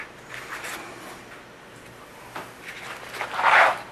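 Pages of a paperback budget planner rustling as it is flipped through, with a louder rustle of paper near the end as the book is laid open flat.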